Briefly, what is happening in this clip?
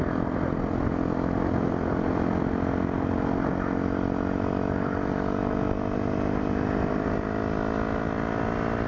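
Yamaha WR125X supermoto's single-cylinder four-stroke engine under way, heard from the rider's helmet over steady wind rush.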